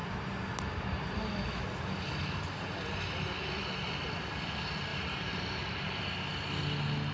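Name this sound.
background rumble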